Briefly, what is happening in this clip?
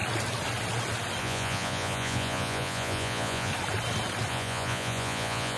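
Stream water rushing steadily.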